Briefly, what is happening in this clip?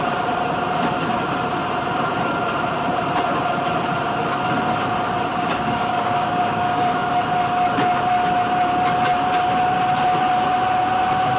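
Engine and running noise of a rail fire-patrol vehicle travelling along the track, loud and steady, with a high whine that slowly rises in pitch.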